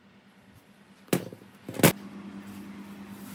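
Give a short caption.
Hand tools clinking, tapping and scraping against the dirty cast head, valve plate and cooling fins of an old air compressor being stripped and cleaned: a string of sharp metallic clicks and knocks, with a low steady hum behind much of it.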